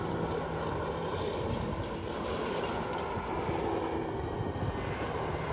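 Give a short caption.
Toyota Mark X 250G's V6 engine revving hard as the car drifts on gravel, its pitch holding and changing as the throttle is worked, with wind noise on the microphone.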